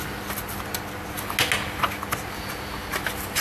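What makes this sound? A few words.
screwdriver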